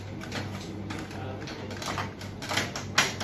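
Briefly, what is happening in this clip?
Plastic casing and scanner assembly of an HP LaserJet Pro 200 Color MFP M276n clicking, knocking and rattling irregularly as it is handled and worked loose during disassembly, over a steady low hum.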